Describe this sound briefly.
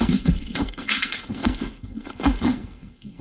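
Scattered knocks and clicks.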